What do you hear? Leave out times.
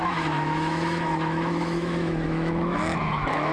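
Turbocharged Nissan KA24DET 2.4-litre four-cylinder engine heard from inside a drifting car's cabin, its revs repeatedly rising and falling under hard throttle, with tyres skidding.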